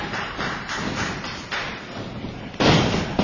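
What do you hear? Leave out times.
Impacts in a wrestling ring: a few lighter thuds.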